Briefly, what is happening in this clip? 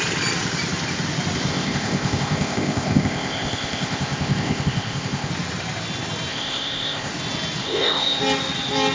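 Street traffic: a steady rush of engines and tyres.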